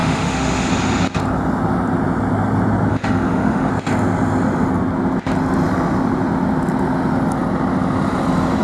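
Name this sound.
fire truck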